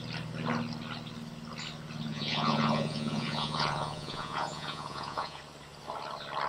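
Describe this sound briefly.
Young blue jays calling over and over in quick succession, with a low steady drone underneath.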